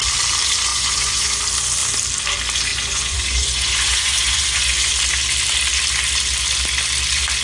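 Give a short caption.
Ribeye steak frying in hot oil in a cast-iron skillet: a steady sizzle.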